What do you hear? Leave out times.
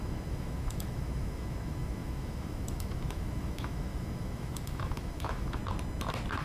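Scattered clicks of a computer keyboard and mouse, a few at a time in small clusters, over a steady faint hum and hiss.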